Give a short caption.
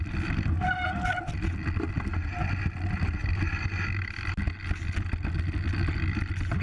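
Wind rush and deep rumble on a mountain biker's body-mounted action camera during a fast trail descent, with a steady run of knocks and rattles from the bike over rough ground.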